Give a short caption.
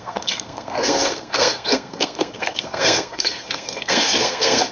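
Close-miked eating sounds: a person chewing and slurping saucy fried rice noodles.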